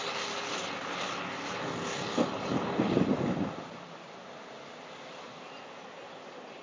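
Dodge pickup truck's engine revving hard under load as its spinning tyres throw mud, then fading to a lower, steady drone about four seconds in as the truck pulls away.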